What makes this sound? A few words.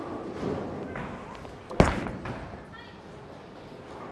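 bowling ball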